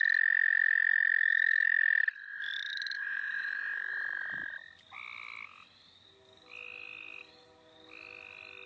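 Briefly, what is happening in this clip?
Spring night chorus of frogs and toads.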